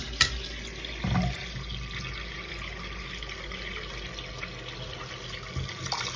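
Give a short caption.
Hot water tap running steadily into a sink.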